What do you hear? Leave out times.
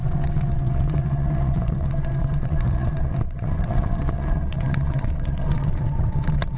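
Can-Am quad bike's engine running at a steady cruising pace with wind noise over the camera.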